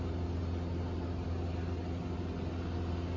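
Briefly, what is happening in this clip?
Piper Cherokee 140's four-cylinder Lycoming O-320 engine and propeller droning steadily in flight, heard inside the cabin as a constant low hum.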